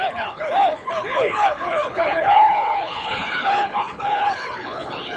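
A softball bat hits the ball with a single sharp crack, followed by spectators shouting and cheering in high voices.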